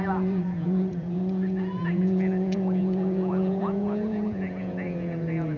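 Super 1650 class off-road race buggy engine held at a steady high note, its pitch creeping up, then falling away about four and a half seconds in as the throttle eases off.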